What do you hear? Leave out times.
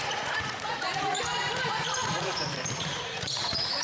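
Basketball bouncing on a hardwood gym floor during live play, with voices calling out across the court, all echoing in a large hall.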